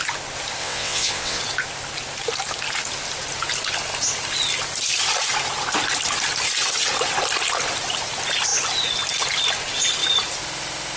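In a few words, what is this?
water splashing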